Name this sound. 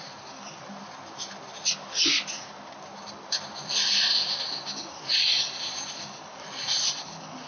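pencil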